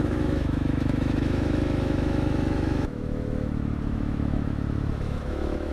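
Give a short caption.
Supermoto motorcycle engine running at a steady pitch.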